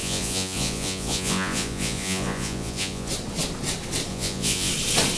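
Foam brush rubbing paint over a latex mask, a steady run of short strokes several a second.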